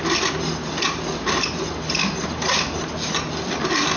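Farrier's hoof rasp filing across a freshly shod horse's hoof in about seven even scratchy strokes, a little under two a second. This is the finishing stage, rasping the clinched nail ends flush with the hoof wall.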